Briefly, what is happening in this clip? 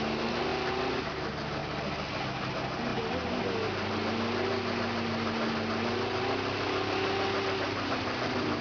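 Lifted mud truck's big engine held at high revs through a burnout, its pitch rising and falling slowly, over a steady rush of spinning tires.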